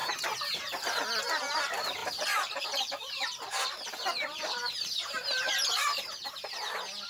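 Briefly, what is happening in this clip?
A flock of hens clucking and calling without a break, many overlapping calls, with sharp clicks now and then.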